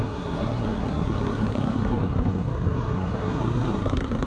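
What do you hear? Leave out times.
KTM 500 EXC Six Days single-cylinder four-stroke engine running as the motorcycle is ridden through traffic.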